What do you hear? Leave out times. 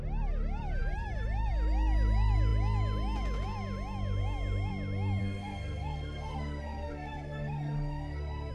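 Emergency vehicle siren.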